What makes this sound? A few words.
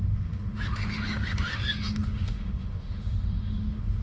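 fishing reel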